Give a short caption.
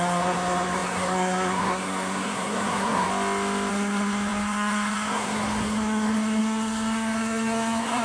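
Ford Pinto 2.1-litre four-cylinder engine on twin Weber carburettors, running on an engine dyno.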